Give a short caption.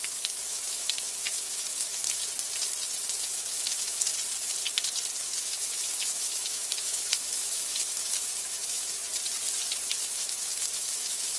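Steady rain sound: a fine crackling hiss of falling drops with many small ticks of individual drops through it.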